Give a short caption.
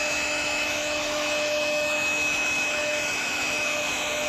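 CNC router cutting wood: a steady high spindle whine and lower hums over a loud rushing noise. The pitch glides briefly a couple of times.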